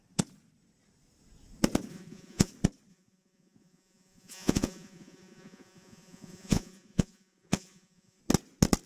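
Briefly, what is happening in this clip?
Fireworks display going off at close range.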